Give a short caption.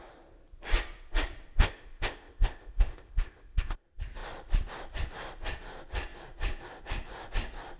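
Kapalabhati (breath of fire).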